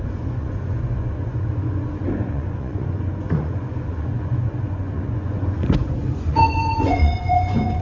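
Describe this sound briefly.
Fujitec ZEXIA machine-room lift car riding down at 60 m/min.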